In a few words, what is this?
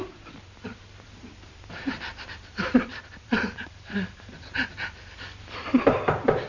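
laughter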